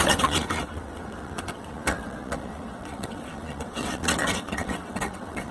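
Pedestal sump pump motor dying away within the first second as the float drops and the switch shuts it off, then faint scattered ticks in the pumped-down pit.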